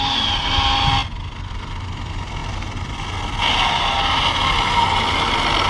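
Dual-motor electric RC speed car running: a high, steady whine from its electric motors with wind and tyre rush. The whine cuts off abruptly about a second in, and the rushing noise swells again about three and a half seconds in.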